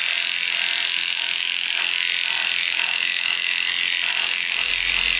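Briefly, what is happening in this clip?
Electric dog-grooming clippers running with a steady high buzz as they shave through a dog's matted coat.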